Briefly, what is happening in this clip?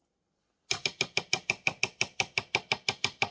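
A utensil tapping quickly against the plastic chopper bowl and jar while peanut butter is scooped and knocked in.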